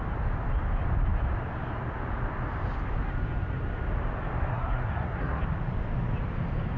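Distant four-engine turboprop transport plane landing and rolling out on the runway: a steady, noisy engine drone with a low rumble, a little louder about a second in.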